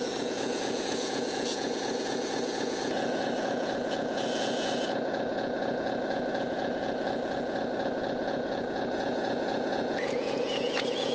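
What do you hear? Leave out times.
Small electric motors and gearing of radio-controlled trucks whining steadily at high pitch, as the RC tow truck's winch and the trucks' drive motors work a truck out of the mud.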